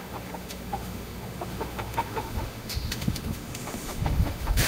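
Chickens clucking faintly, with low thumps from about three seconds in and a brief loud rustle near the end.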